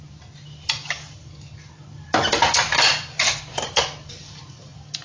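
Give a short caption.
Kitchen handling noises: scattered sharp clicks and clatter of containers and small utensils being picked up and set down.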